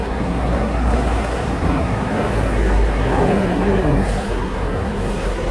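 Steady low rumble of room noise with indistinct voices murmuring in the background.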